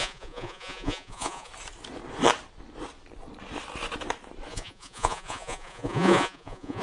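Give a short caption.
Shaved ice being bitten, crunched and chewed close to a clip-on microphone, a dense, irregular run of sharp crunches throughout.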